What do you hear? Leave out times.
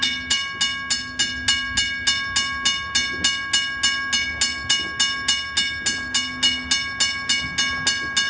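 Railroad crossing bell ringing in rapid, evenly spaced strikes.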